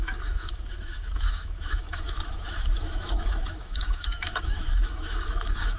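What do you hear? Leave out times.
E-mountain bike ridden fast down a rough trail: wind buffeting the microphone as a steady low rumble, with tyre noise and scattered clatters and knocks from the bike over the ground.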